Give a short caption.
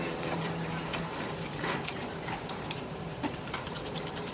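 Small clicks, taps and light scrapes of a metal spatula against a cut-down aluminium can and the wooden workbench as two-component glue is mixed.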